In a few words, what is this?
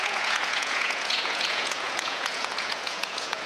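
applause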